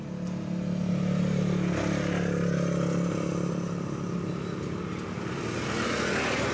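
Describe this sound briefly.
A motor vehicle passing on the road, its engine swelling and fading.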